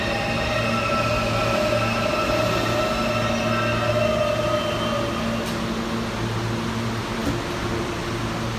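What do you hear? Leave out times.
An R160B subway train with Siemens AC propulsion pulling into a station, loud with the rumble of wheels on rails.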